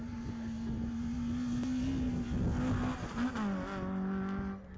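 Small hatchback rally car at full throttle, its engine note held steady at high revs. About three and a half seconds in, the note jumps briefly, then drops to a lower pitch as the car passes, and it fades near the end.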